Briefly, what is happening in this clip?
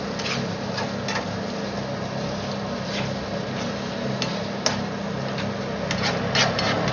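Minced pork and vegetables sizzling steadily in a wok while a slotted spatula stirs and scrapes them, with scattered clicks of the spatula against the pan.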